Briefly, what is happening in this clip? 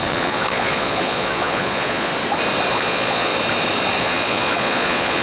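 Steady rushing background noise, like running water, with faint steady high-pitched tones and two or three sharp clicks.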